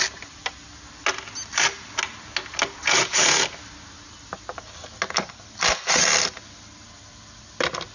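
Cordless power tool with a 10 mm socket spinning out the bolts of a top engine cover, running in three short spurts with sharp clicks and knocks of the socket and bolts between them.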